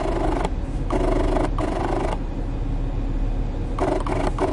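Steady low rumble inside a car's cabin, with short stretches of muffled pitched sound coming and going over it.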